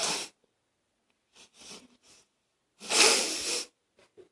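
A person breathing close to the microphone: a short breath at the start and a louder, longer breath about three seconds in.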